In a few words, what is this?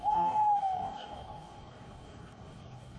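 owl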